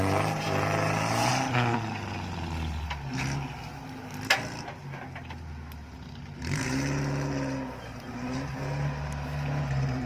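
Off-road 4x4 SUV engine working slowly over rough ground, its revs rising under throttle about twice and easing off in between. A sharp knock or snap about four and a half seconds in.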